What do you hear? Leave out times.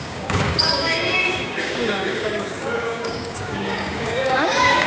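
Basketball being dribbled and bouncing on a gymnasium's hardwood court during live play, with voices of players, coaches and spectators calling out, echoing in the hall.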